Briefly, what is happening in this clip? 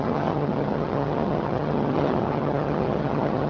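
Steady rush of wind over the microphone.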